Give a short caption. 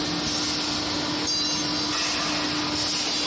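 Induction hardening and tempering line for threaded bar running.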